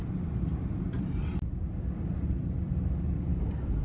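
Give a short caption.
Steady low rumble of a moving train heard inside the passenger carriage, with scattered clicks and knocks in the first part.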